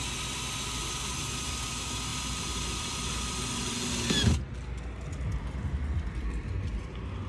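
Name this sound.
drill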